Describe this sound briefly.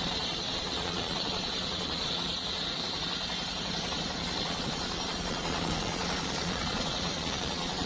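Engine-driven wood saw running steadily, with a constant high whine over the engine's running.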